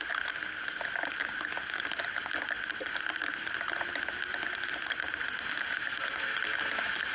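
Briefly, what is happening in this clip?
Steady rain falling on a wet street, a constant hiss with dense fine tapping of drops, and cars passing now and then on the wet road.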